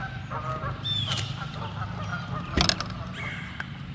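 Birds honking several times, with a single sharp knock about three seconds in.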